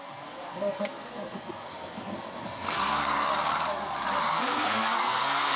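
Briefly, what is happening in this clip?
Trial jeep's engine working as it climbs a rocky slope.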